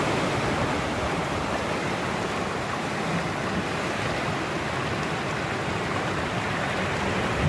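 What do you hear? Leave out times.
Sea surf washing in over shoreline rocks, a steady rushing wash with wind buffeting the microphone.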